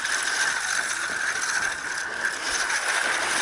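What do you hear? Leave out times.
Spinning reel being cranked, its gears whirring and clicking steadily as line is wound in.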